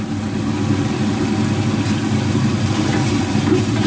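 A steady low mechanical hum fills the kitchen, with a few faint scrapes of a spoon stirring curry in a metal pot.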